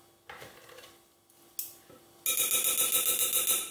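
Metal hand-mixer beaters tapped against the rim of a glass mixing bowl to knock off cake batter. A couple of light clicks come first, then a quick run of about a dozen ringing clinks over a second and a half, starting past the halfway point.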